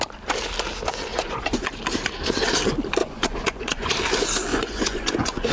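Close-up wet chewing and lip-smacking of people eating cooked octopus: a rapid, irregular string of smacks and clicks.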